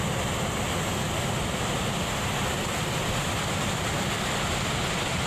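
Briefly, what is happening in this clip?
Rough surf breaking and washing over the boulders of a rock breakwater, a steady rushing noise, with wind rumbling on the microphone.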